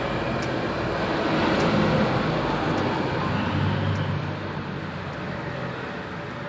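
Steady background rumble, a low hum under a noisy haze, easing off over the last couple of seconds.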